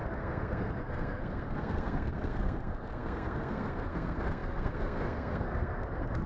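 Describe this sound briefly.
Strong wind buffeting the microphone: a loud, steady rumbling rush.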